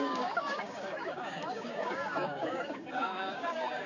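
A small crowd of people chattering, with many voices talking over one another.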